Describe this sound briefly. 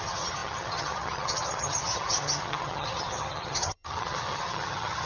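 Insects chirping in rapid, high, stuttering bursts over a steady outdoor hiss.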